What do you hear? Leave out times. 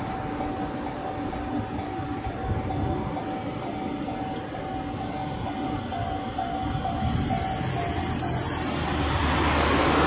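JR East E257 series electric express train passing close by on curved track.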